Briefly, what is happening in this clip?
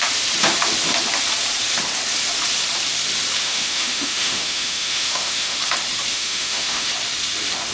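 Diced chicken, onion and corn sizzling steadily in a frying pan while being stir-fried.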